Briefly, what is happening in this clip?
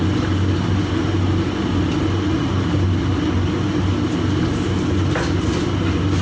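Bacon strips frying in a pan on a gas hob, over a steady low hum.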